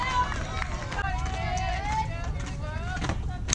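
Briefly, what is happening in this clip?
Girls' voices shouting and cheering from the field and dugout, with a steady low rumble of wind on the microphone.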